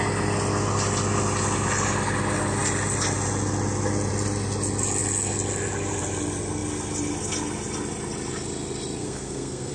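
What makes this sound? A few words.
motor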